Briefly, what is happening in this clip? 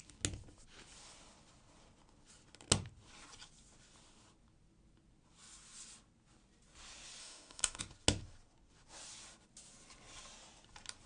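LEGO 1×4 and 1×6 plates being handled and pressed together.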